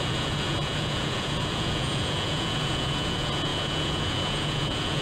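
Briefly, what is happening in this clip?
Class 390 Pendolino electric train standing at the platform, its onboard equipment running with a steady hum and a thin high whine.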